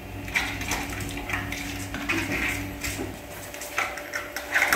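Five-week-old Labrador puppies moving about and playing: scattered light clicks and taps with a few faint high squeaks, busier in the second half.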